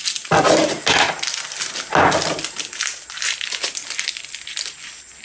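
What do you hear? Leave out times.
Crinkling and rustling of clear plastic sleeves as makeup brushes are pulled out of their packaging, in irregular bursts, with a few sharper knocks.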